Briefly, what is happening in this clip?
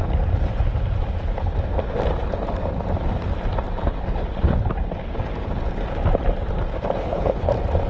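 Onewheel's tyre rolling over desert gravel trail: a continuous crunching, crackling rush with a low rumble underneath.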